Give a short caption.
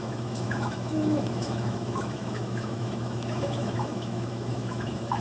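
Reef aquarium water running: scattered drips and small trickles over a steady low hum.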